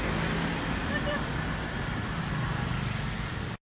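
Street traffic of motorbikes and tuk-tuks: a steady low noise of passing engines and tyres. It cuts off abruptly near the end.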